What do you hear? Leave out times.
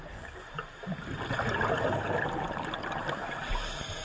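Scuba diver breathing underwater through a regulator.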